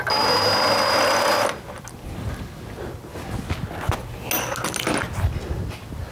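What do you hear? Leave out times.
Metal tools clicking and clanking on metal.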